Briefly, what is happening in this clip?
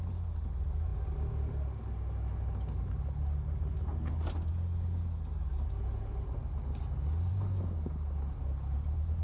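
A 2008 Jeep Wrangler Unlimited's 3.8-litre V6, fitted with Gibson headers and a full exhaust, runs at low speed as the Jeep crawls up a snowy trail in four-wheel drive. Its note rises and falls with the throttle. A few sharp cracks stand out.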